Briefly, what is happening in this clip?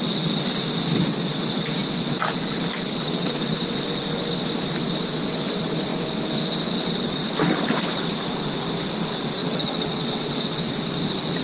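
Crickets and other night insects chirring steadily in several high-pitched bands, with a few short clicks scattered through.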